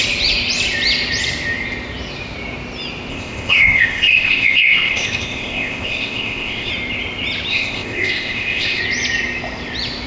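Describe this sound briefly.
Bird-like chirping.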